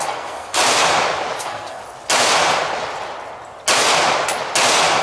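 Four gunshots, the first three about a second and a half apart and the last coming sooner. Each is followed by a long fading echo.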